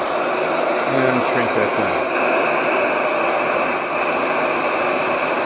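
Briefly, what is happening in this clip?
Large electric heat gun running, a steady rush of blown hot air with a faint whine.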